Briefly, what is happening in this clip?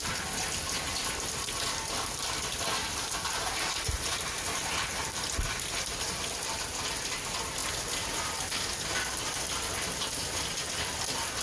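Steady rain falling on a garden and a wet wooden deck: a dense crackle of drops.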